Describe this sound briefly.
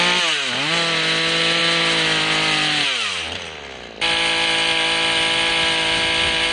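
Small electric chainsaw cutting a half-lap notch into a log, run in about five bursts that start and stop abruptly. Its pitch sags and recovers again and again as the chain bites into the wood.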